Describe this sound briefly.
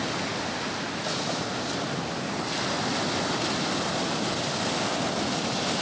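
Sea surf: small waves breaking and washing up over flat wet sand. It makes a continuous rushing that swells and eases slowly.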